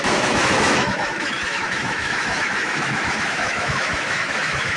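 Ground firework fountain spraying sparks, a steady hiss with a few scattered pops, loudest in the first second.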